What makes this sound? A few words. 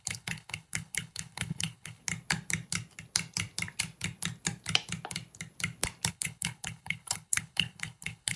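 spoon stirring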